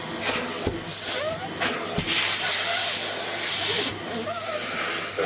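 Handheld vacuum cleaner with a brush nozzle running with a steady hiss and low hum as it is worked over a cotton sock, with a few short knocks as the nozzle bumps the foot.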